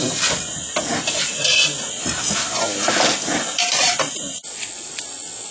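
Dishes and utensils clattering: irregular clinks, knocks and scrapes, with a louder knock about three and a half seconds in. The clatter stops abruptly near the end, leaving a steady background hiss.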